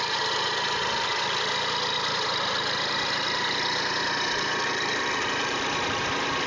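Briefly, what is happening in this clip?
1965 Famel Foguete moped's small two-stroke engine idling steadily.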